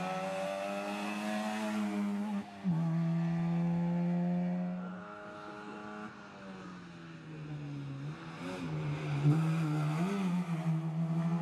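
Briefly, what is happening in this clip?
Trabant rally car's two-cylinder two-stroke engine revving hard under acceleration.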